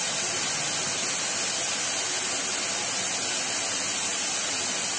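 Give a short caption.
Boondi (drops of chickpea-flour batter) deep-frying in hot ghee in a steel kadhai: a steady sizzle.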